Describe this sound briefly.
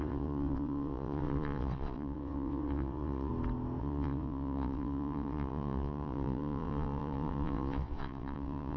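Audi S8 4.2-litre V8 (AQH engine) in an A4 B5 at full throttle from a standing start, heard from inside the cabin.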